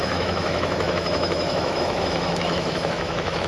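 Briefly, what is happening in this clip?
Light single-rotor helicopter flying low overhead.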